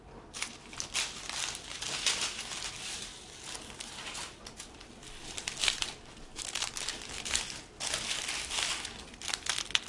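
Small plastic bags of round diamond-painting drills crinkling and rustling as they are handled and sorted, in irregular bursts of crackly rustles.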